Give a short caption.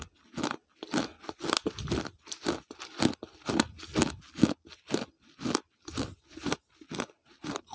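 Close-miked crunching and chewing of crunchy food: a fast, uneven run of crisp crunches with now and then a heavier bite.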